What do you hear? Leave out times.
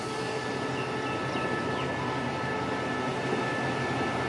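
SRT QSY-class diesel-electric locomotive 5202 moving slowly past, its engine running with a steady high whine, growing steadily louder as it draws near.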